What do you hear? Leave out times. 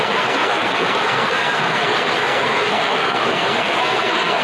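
A shallow rocky stream running over stones.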